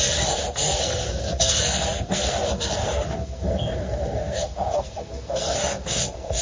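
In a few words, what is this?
marker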